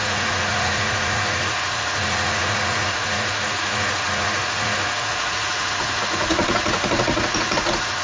Leclerc Gas station, Yzeure, Edouard vous souhaite une bonne route
France, Auvergne, Gas station, car
Avermes, France